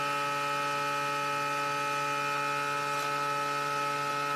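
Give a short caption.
A steady, unchanging hum made of several fixed tones.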